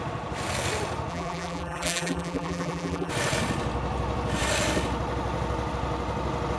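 Small engine of a pontoon river ferry running steadily under way, with a loud hiss that swells and fades about every second and a half.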